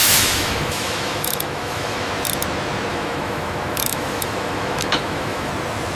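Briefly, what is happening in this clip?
Scattered sharp metallic clicks and clanks of hand tools working on steel machinery over a steady workshop hum.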